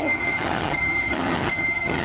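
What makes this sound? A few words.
reversing alarm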